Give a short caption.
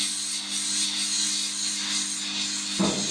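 A low steady hum.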